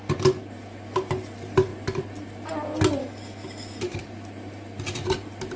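Frozen strawberries dropped one at a time into a plastic smoothie-maker cup, an irregular series of hard little knocks and clicks, with a low steady hum underneath.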